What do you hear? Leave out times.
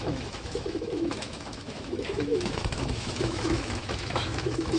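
A flock of racing pigeons cooing continuously while they feed, with a few sharp knocks among them.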